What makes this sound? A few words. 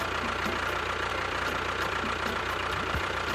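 small motor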